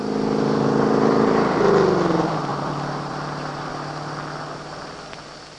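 A car driving past: its engine hum comes in, drops in pitch as it passes about one and a half seconds in, then fades away as it drives off.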